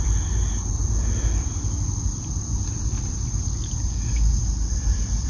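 Insects singing a steady, high-pitched trill, with a low rumble underneath.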